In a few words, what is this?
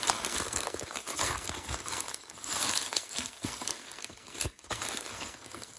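plastic bag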